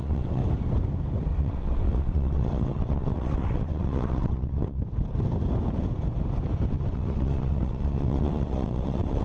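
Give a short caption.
Heavy wind buffeting the microphone of a motorcycle in motion at road speed, with the bike's engine and tyre noise running steadily underneath.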